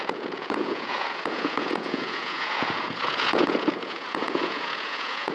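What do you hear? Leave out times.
Fireworks display.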